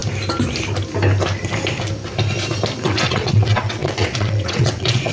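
A wooden spatula scrapes and taps in a metal pan as flour is stirred into a hot mixture, with one sharper tap about half a second in. A low steady hum runs underneath.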